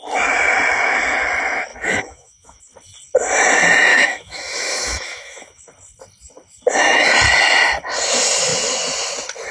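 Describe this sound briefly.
A person breathing heavily and raspily close to the microphone: a series of long, wheezing breaths in and out, separated by short silences.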